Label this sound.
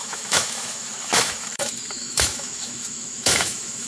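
knocks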